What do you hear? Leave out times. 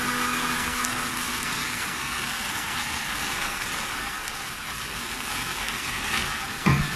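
Cabbage sizzling as it is stir-fried in a wok, with a spatula knocking and scraping against the pan about half a dozen times.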